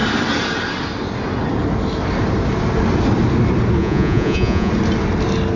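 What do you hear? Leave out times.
Loud steady mechanical rumble and rushing noise on a trawler's working deck, with a faint steady hum underneath.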